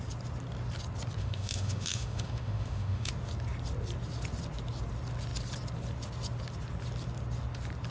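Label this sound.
screwdriver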